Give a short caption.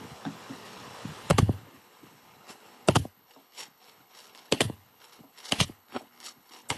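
Nail gun firing nails into solid wood boards.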